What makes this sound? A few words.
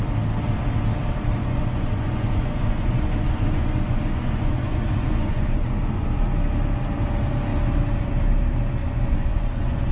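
tractor engine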